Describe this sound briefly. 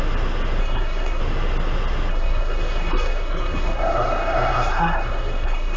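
Steady car and road noise with a low hum, as picked up by a dashcam.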